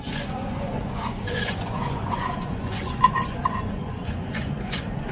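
Soaked raw rice scooped by hand from a stainless-steel bowl into a steel mixer-grinder jar: light clinks and knocks of steel on steel, with soft wet scraping.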